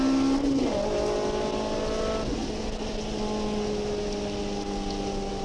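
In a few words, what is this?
car engine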